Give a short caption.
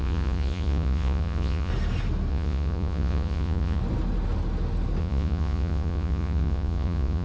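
Cummins HBI-600 naturally-aspirated 11-litre six-cylinder diesel engine of a 1949 General Electric diesel-electric locomotive running steadily, with occasional light clicks and creaks.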